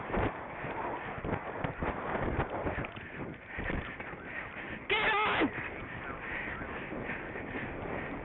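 Horse cantering across grass: uneven hoofbeats and rushing noise. About halfway through and again near the end come two short, high, wavering voice calls, the second falling in pitch.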